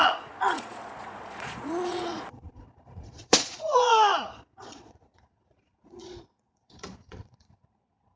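A long Viking spear with a narrow steel head, driven overarm, strikes a hand-hammered 14–15 gauge steel breastplate once about three seconds in: a single sharp impact as the point pierces the plate. Vocal exclamations come just before and right after the strike, and a few faint knocks follow.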